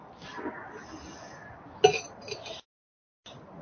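Drink tumbler handled during a sip: one sharp clink about two seconds in, then two lighter clicks.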